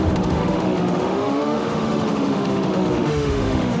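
Vespa scooter's small engine revving, its pitch rising and falling several times as the throttle is worked.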